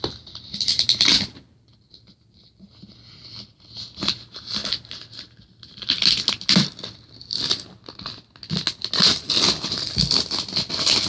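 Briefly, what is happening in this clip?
Plastic shrink-wrap being torn and peeled off a hardcover book, crinkling.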